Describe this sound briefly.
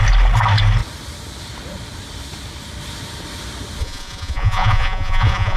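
Stand-up paddleboard being paddled hard, heard from a camera on its deck: water splashing and rushing against the board and paddle, over a steady low rumble.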